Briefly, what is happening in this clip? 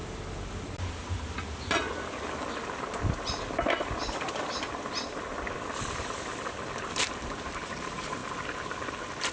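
A pot of pork rib soup simmering.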